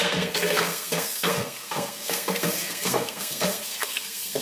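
Chopsticks whisking a runny banh xeo batter in a stainless steel bowl: quick, rapid strokes clinking and scraping against the metal, with the batter sloshing.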